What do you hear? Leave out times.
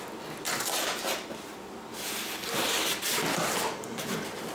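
Packing tape on a cardboard shipping box being slit with a folding pocket knife and pulled away: an irregular run of scrapes, rips and light knocks, with one sharp knock.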